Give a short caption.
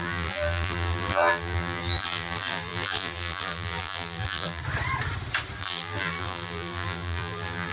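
Metal ladle and spatula clanking and scraping against a wok in quick, irregular strikes while food sizzles in it during stir-frying.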